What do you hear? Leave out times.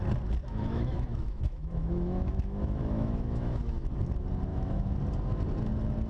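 Mitsubishi Lancer Evolution V's turbocharged 2.0-litre four-cylinder engine, heard from inside the cabin, driven hard through corners. Its note rises and falls again and again as the car accelerates, lifts off and changes gear.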